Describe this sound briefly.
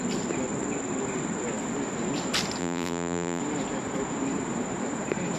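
Steady high-pitched drone of forest insects, one unbroken tone, with a few faint clicks along the way.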